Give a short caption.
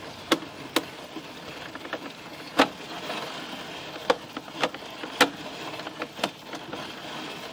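Sewer inspection camera's push rod being fed down the line: irregular sharp clicks and knocks, about a dozen, over a steady hiss.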